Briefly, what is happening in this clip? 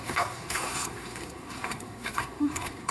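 Fork mashing boiled potatoes in a metal pot, the tines scraping and clicking against the pot's bottom and sides in irregular strokes.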